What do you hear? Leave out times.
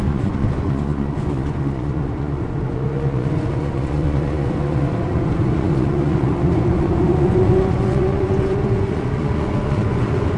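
Mazda RX-8's twin-rotor Wankel engine heard from inside the cabin under hard track driving: the engine note climbs in long rises and drops back several times as the car accelerates, shifts and lifts off, over steady road and tyre noise.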